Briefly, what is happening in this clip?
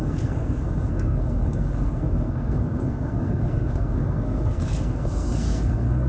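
A car driving, heard from inside the cabin: a steady low rumble of engine and tyres on the road.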